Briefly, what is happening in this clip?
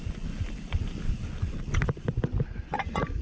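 Nukeproof Mega 297 mountain bike rattling down a rocky trail: tyres crunching over loose stones, with chain, frame and suspension clattering in quick irregular knocks, and wind buffeting the microphone.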